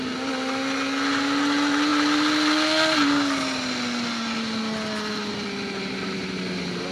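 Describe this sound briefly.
Racing motorcycle engine running hard on track.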